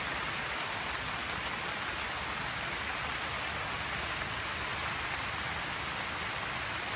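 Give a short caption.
Steady rain falling on a waterlogged rice paddy and the trees around it: an even, unbroken hiss.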